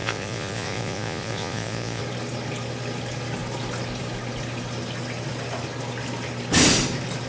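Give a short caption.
Reef aquarium water circulating: a steady trickle of moving water over a constant low pump hum.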